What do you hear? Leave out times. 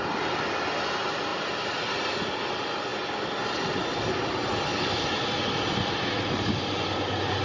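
Airbus A319 jet airliner's turbines whining steadily during pushback.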